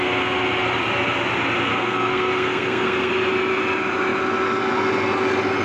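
Hino FM1J heavy trucks' diesel engines running steadily at road speed, mixed with tyre noise: a constant drone that holds level throughout, with no rise or fall.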